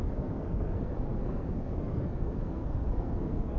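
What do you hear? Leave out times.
Brown noise: a steady, deep rushing hiss, strongest in the bass and dull in the highs, with no changes or events.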